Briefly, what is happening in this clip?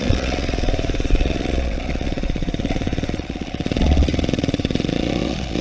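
Enduro dirt bike engine revving up and down as the bike climbs a rocky trail, the throttle opening and closing in short bursts.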